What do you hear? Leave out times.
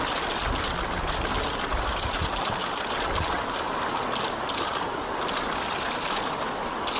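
Muddy river water rushing steadily past, an even wash of flowing-water noise.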